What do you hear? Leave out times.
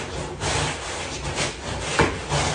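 Cardboard box and plastic packing rustling and scraping as packed furniture parts are shifted inside a large shipping carton.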